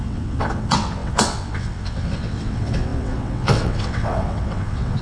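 Scattered metallic clicks and clinks of a socket wrench and extension being fitted to and worked on the 10 mm bolts holding a small engine's fuel tank, the two sharpest about a second and a half and a second in.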